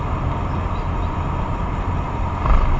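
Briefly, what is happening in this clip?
Steady low outdoor rumble and hiss.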